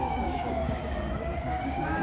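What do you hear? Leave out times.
A siren wailing.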